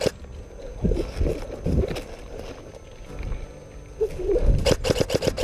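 Airsoft guns firing: a couple of quick shots at the start, then a rapid full-auto burst of about ten shots in the last second.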